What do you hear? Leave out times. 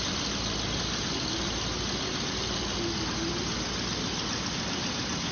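Ford F700 truck's 7.0 L V8 engine idling steadily.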